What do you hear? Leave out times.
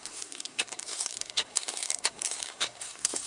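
Foam-bead slime being squeezed and pressed by hand: the foam balls crackle and crunch in a dense run of small irregular clicks.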